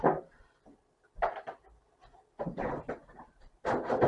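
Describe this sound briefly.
Kitchen handling sounds: a string of separate knocks and clatters as a plastic milk jug and measuring cup are put down and a refrigerator door is opened.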